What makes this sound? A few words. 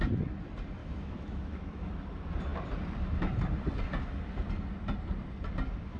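diesel train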